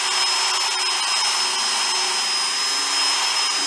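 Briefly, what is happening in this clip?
Cordless drill spinning a foam polishing pad, buffing rubbing compound into the paint of a motorcycle fuel tank.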